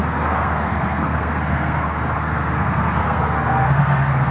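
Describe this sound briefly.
Distant highway traffic: a steady low rumble of vehicles.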